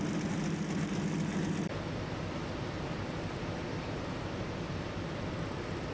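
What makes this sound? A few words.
diesel locomotive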